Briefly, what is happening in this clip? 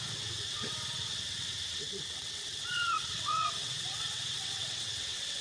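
Steady high-pitched insect drone of a forest chorus.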